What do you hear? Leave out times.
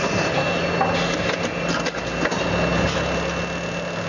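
Seedling-tray press and sowing line running.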